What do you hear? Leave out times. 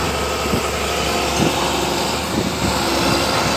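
Hydraulic excavators' diesel engines running steadily, with irregular sharp clanks and knocks scattered throughout.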